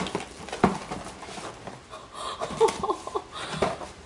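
Crinkling and rustling of packaging, with many sharp crackles, as a cardboard shipping box is rummaged and a paper gift bag and snack packets are pulled out.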